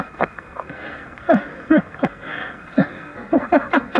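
A person laughing in quick breathy bursts, each 'ha' falling in pitch, three or four at a time: one run about one and a half seconds in and another near the end.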